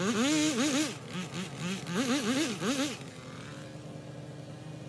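Chainsaw engine revving in quick repeated throttle blips, each rising and falling in pitch, for about three seconds. It then settles into a steady run.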